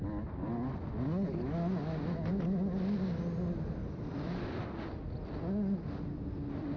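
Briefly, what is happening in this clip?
Suzuki RM 125 two-stroke motocross bike engine, heard from the rider's helmet, running hard on a dirt track. Its pitch climbs and drops several times as the bike accelerates and shifts gear.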